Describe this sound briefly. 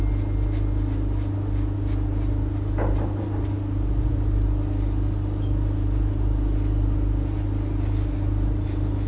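Steady low hum of room noise with no speech.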